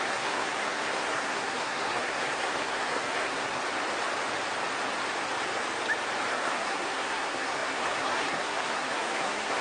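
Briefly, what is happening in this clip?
Fast-flowing floodwater rushing and churning across a road, a steady loud wash of water noise.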